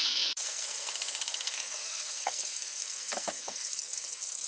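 Blended chili spice paste sizzling loudly and steadily in hot oil in an aluminium wok as it is stirred with a wooden spatula: the start of frying the ground paste.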